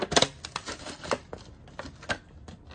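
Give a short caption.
Toy packaging being opened by hand: tearing and crinkling of cardboard and plastic, with many small sharp clicks and taps. The handling comes in bursts.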